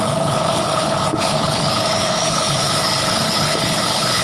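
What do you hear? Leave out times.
Rhizome washing and peeling machine running with a steady hum, peeling turmeric.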